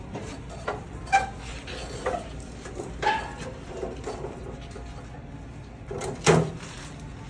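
Scattered knocks and clunks of boxes of flooring being handled and stacked onto a metal flatbed cart, a second or so apart, with the loudest thump about six seconds in.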